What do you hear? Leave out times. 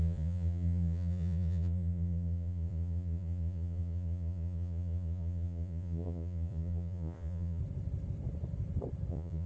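2014 Ram pickup's engine with a Magnaflow muffler being started.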